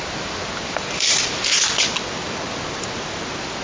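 A quick cluster of short, sharp rustling scrapes about a second in, lasting about a second, over a faint steady high-pitched whine.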